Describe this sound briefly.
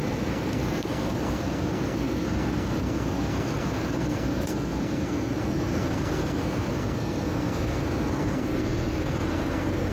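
Steady rumble and hiss inside a car driving through heavy rain: engine and road noise with rain on the car body.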